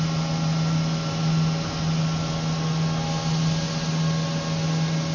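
Double jersey bird's eye circular knitting machine running: a steady mechanical hum with a strong constant low tone, a few fainter steady whines above it, and a high hiss.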